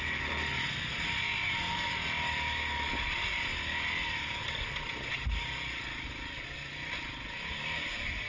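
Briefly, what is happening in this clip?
Dirt bike engine running at low revs as the bike picks its way over rock, with scattered knocks and clatter from the wheels and suspension striking stones.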